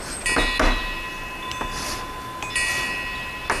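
Chalk on a blackboard: a few sharp taps in the first second, then thin high squeaky tones as a stroke is drawn, and another tap near the end.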